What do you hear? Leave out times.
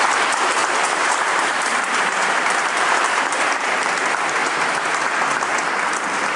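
Crowd applauding in a large stone hall.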